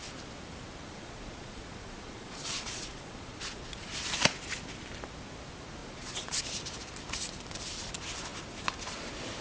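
Paper booklets and leaflets rustling as they are shuffled, flipped and set down, in several short bursts with a few sharp clicks.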